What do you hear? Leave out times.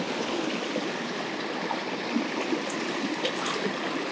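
Mountain stream running over rocks: a steady rush of water, with a few faint ticks over it.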